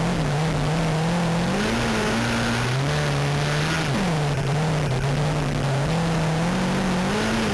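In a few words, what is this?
race car engine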